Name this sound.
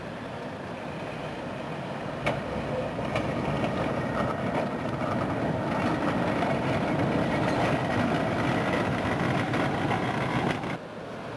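tram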